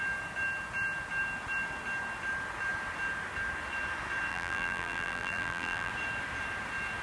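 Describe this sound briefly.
Distant railroad warning sound.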